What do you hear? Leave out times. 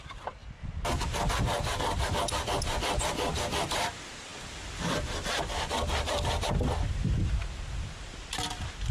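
A DeWalt cordless circular saw cuts through a 2x6 rafter, a plumb cut for a bird's mouth notch. It gives a brief blip.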